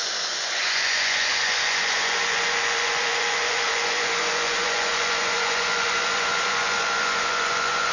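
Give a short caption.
Dust extractor running with a steady rushing hiss.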